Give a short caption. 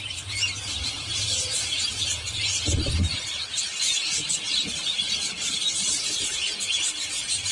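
Aviary flock of budgerigars and cockatiels chattering: a dense, continuous high-pitched twittering of many overlapping short calls.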